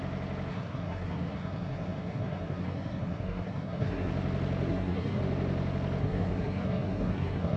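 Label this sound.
boat engine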